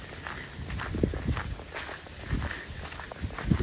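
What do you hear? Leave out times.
Footsteps walking along a dirt and grass trail, faint irregular steps over a low steady rumble.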